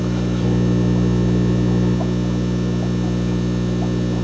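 Steady low electrical hum from aquarium equipment, a drone of several even pitches with no words over it, and a few faint ticks along the way.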